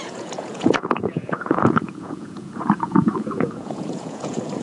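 Water sloshing and splashing against a camera microphone dipped at the surface; about half a second in it goes muffled, with sharp knocks and gurgles, while the microphone is under water.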